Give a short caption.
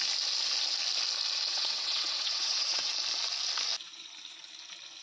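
Pieces of rui fish frying in hot oil in a karahi.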